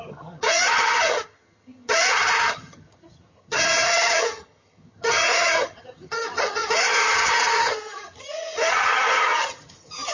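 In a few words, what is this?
human voice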